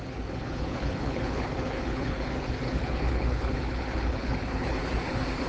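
Diesel engine of an Irizar intercity coach running as the coach drives slowly through the terminal: a steady low rumble with a faint steady hum.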